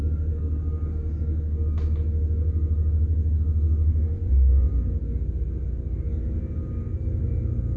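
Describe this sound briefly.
Asphalt roller's engine running with a steady low rumble.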